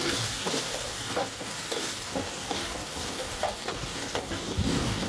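Cubed potatoes and carrots sizzling in oil in a metal wok, stirred with a wooden spatula that scrapes and knocks against the pan again and again over a steady hiss.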